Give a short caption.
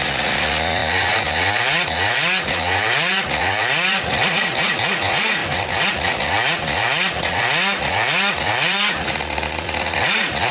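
IAME two-stroke kart engine running under load on an engine dyno, its speed wandering up and down.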